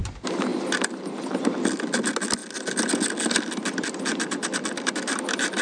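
Hand ratchet with a T50 Torx bit clicking rapidly as it turns out the bolt holding a seat-belt buckle, starting about half a second in.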